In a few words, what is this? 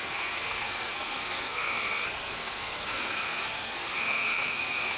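frog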